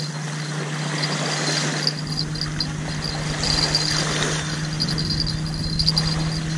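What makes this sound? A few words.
lake waves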